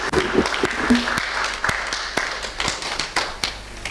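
Audience applause dying away, thinning from steady clapping to a few scattered single claps near the end.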